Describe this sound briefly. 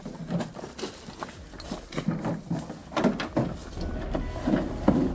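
A physical struggle on the forest floor: repeated thuds and rustling in dry leaves.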